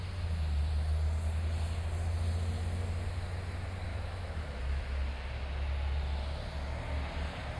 USA, Texas, Austin, Crossroad, Road traffic, Binaural